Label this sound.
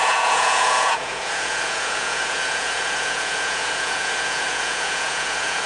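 grinder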